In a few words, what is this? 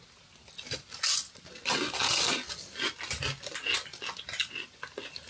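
crisps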